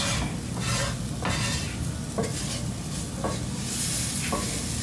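Wooden spatula stirring and scraping vegetables and flour in a sizzling frying pan, working the stuck bits off the bottom. Short scraping strokes about once a second over a steady sizzle.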